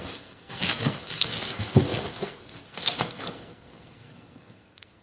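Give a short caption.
A taped cardboard parcel being opened by hand.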